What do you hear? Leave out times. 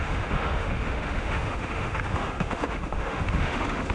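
Mountain bike descending a stony dirt trail at speed, heard through a rider-mounted camera: steady wind rush on the microphone over the rolling of the tyres on loose dirt and rock, with frequent short clicks and rattles from the bike.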